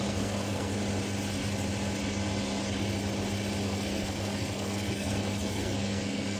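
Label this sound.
finishing machine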